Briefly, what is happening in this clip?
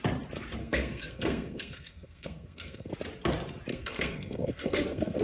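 A German Shorthaired Pointer walking down a staircase, its claws clicking and paws knocking on the stair treads, with a person's footsteps on the steps beside it.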